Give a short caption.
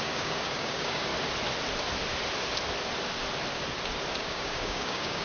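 Very heavy thunderstorm rain pouring down in a steady, unbroken downpour.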